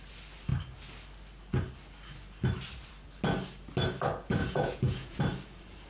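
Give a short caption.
Wooden rolling pin rolling out puff pastry dough on an oilcloth-covered table, with a series of knocks as the pin is pressed and worked back and forth.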